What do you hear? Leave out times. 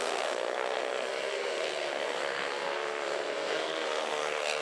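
Two speedway motorcycles racing, their 500cc single-cylinder methanol engines running hard and loud, the pitch rising and falling as the riders throttle through the bends.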